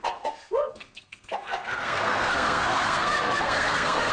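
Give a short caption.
A rooster squawking in short, separate calls as it is chased.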